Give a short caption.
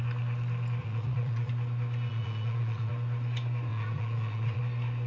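A steady low hum runs unchanged throughout, with a few faint, scattered clicks and taps from people eating by hand.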